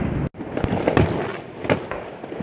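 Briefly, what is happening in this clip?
Aerial fireworks shells bursting overhead: a long, uneven run of sharp bangs, some close together, over a constant background of crowd noise.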